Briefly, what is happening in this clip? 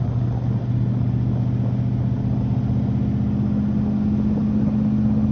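V8 of a 1974 C3 Corvette running through side-exit exhaust pipes while driving, heard from the open cockpit.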